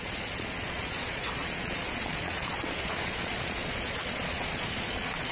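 A man eating rice by hand, chewing with faint clicks and lip smacks, the sharpest about three and a half seconds in, over a steady rain-like hiss.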